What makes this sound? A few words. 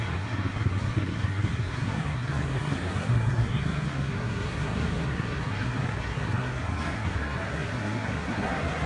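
traffic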